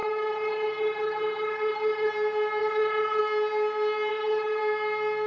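E57 electromechanical civil-defence siren sounding one steady, unbroken tone that wavers slightly in loudness. This is the German 'Entwarnung' all-clear signal, sounded during a test alarm.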